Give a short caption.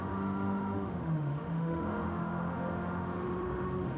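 Car engine accelerating hard at full throttle. Its pitch climbs through each gear and drops at every gear change, several times over.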